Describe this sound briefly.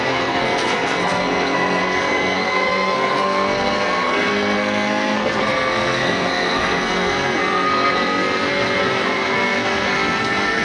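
MINI Challenge race car's engine under full throttle, heard from inside the stripped cockpit.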